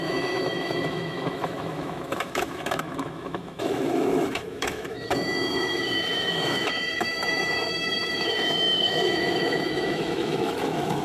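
Skateboard wheels rolling on concrete, with several sharp clacks of the board being popped and landing, and a cluster of clacks near the end as the board hits a bench.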